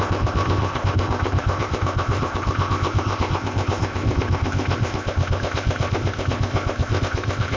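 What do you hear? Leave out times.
Royal Enfield Classic 500's air-cooled single-cylinder engine idling in neutral with a steady, even thumping beat. The engine is warmed up to operating temperature.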